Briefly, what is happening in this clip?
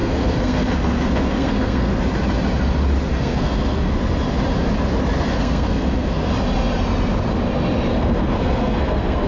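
Freight train cars rolling past close by: a steady, loud rumble and clatter of steel wheels on the rails.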